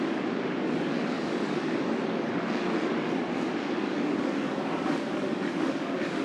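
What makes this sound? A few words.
motorcycle engines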